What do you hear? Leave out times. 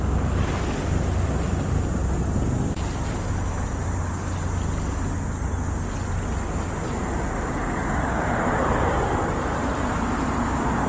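Waterfront ambience.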